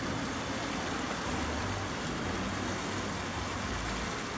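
Steady outdoor background noise: an even rushing hiss with a low rumble underneath.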